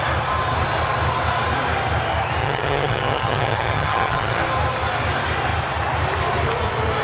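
Ballpark crowd cheering steadily, with scattered shouts among the noise.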